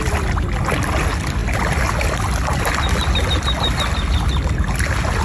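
Shallow seawater lapping and splashing, with wind rumbling on the microphone. About halfway through there is a quick run of short, high chirps.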